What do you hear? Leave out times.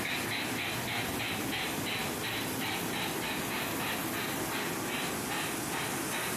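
Tyco Sound of Steam box car giving out a rapid, even chug-chug of hissing chuffs over the running clatter of model trains on the track.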